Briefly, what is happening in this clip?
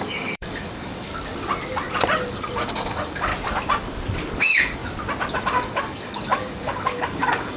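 Buffy laughingthrush calling.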